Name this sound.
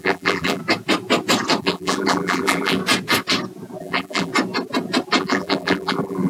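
paintbrush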